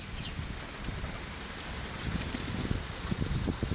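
Wind rumbling on the microphone over a steady outdoor hiss, with stronger gusts from about two seconds in.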